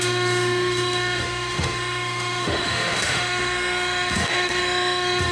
Soundscapes > Indoors
recorded the baler with my iPhone again at work. Who knows, maybe I'll do a 6th.
baler, box, cardboard, crush, crushing, factory, industrial, machine, machiner, machinery, mechanical